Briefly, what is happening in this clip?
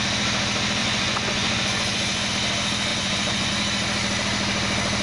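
Band sawmill running steadily while its blade rips lengthwise through a kenanga log: a constant low machine drone under the even noise of the blade cutting through the wood.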